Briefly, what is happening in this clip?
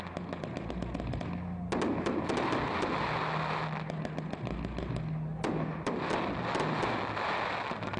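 Aerial fireworks bursting.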